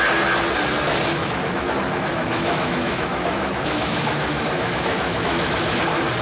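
Death-thrash metal band playing live: loud distorted electric guitars and bass over fast, steady drumming.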